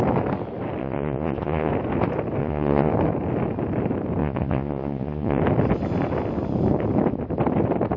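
Wind buffeting a phone's microphone: a steady rushing noise that swells and dips in gusts.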